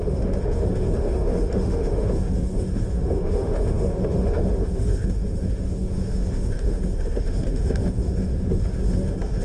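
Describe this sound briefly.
Steady wind buffeting on the microphone, mixed with the rolling rumble of a cyclocross bike ridden at race pace over rough off-road ground.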